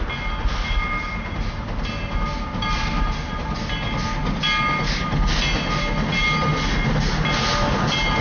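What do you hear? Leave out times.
Southern Pacific 18, a 1911 narrow-gauge 4-6-0 steam locomotive, working past with rhythmic exhaust chuffs.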